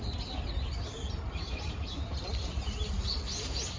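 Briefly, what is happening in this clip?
Small birds chirping.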